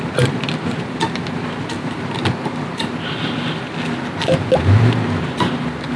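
A few faint clicks and light taps as a plastic fuel tank inlet check valve is turned by hand in the tank's inlet opening, over a faint steady low hum.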